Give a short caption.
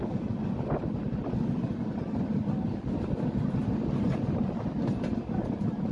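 Passenger train running at speed, heard from the moving coach: a steady rumble of wheels on rails with a few sharp clicks over the rail joints.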